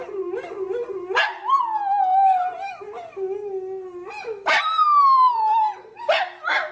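A miniature schnauzer howling along with recorded dogs howling: several long, overlapping howls that slide down in pitch over a lower, steadier howl, breaking into short yips near the end.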